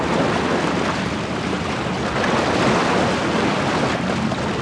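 Churning white water rushing and foaming, a steady, even rush of falling and tumbling water.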